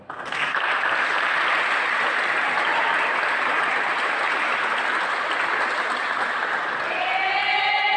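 Applause from a volleyball crowd that breaks out suddenly about half a second in and carries on steadily. Near the end, held pitched tones that rise slightly join the clapping.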